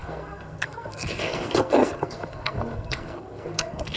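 Close-up eating sounds: juicy bites into watermelon and chewing, with scattered short crunches and mouth clicks.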